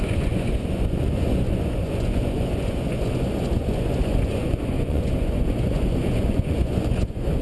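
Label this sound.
bicycle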